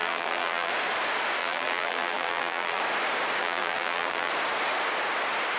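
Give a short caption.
Long strings of firecrackers going off in a continuous, dense crackle.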